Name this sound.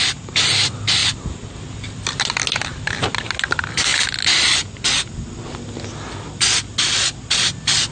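spray paint can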